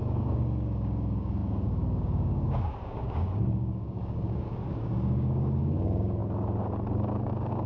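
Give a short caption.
Audi S4's engine pulling hard, driven on lake ice, its revs rising and falling with throttle and gear changes.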